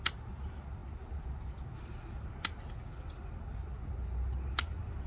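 Three sharp snips of scissors cutting through chilli stems, about two seconds apart.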